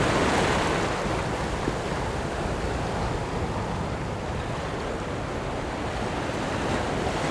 頭城鎮大里里, Yilan County - Sound of the waves
Sound of the waves, On the coast
Zoom H6 MS mic + Rode NT4